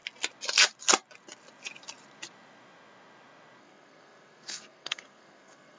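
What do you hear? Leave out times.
Foil trading-card pack wrapper being torn open and crumpled by hand.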